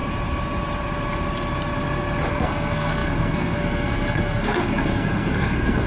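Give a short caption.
McNeilus rear-loader garbage truck at work.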